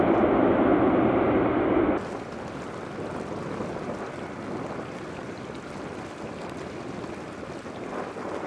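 Loud, steady aircraft engine noise that cuts off abruptly about one and a half seconds in, followed by gusty wind buffeting the microphone.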